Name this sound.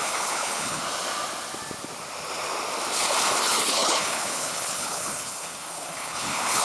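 ocean waves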